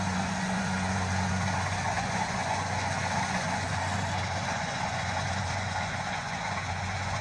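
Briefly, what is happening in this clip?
Kubota rice combine harvester running in the field: its engine and threshing machinery give a steady low drone that wavers a little in strength.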